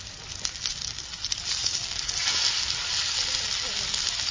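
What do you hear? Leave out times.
Paneer tikka skewers frying in oil on a flat metal griddle (tawa): a steady hissing sizzle with fine crackles.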